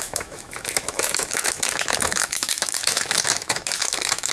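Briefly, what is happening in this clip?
Perfume packaging being unwrapped and the cardboard box opened close to the microphone: a dense run of crinkling, crackling and tearing.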